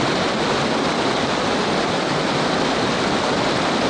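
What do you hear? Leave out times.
Small stream of water flowing steadily over rocks, a constant rushing sound.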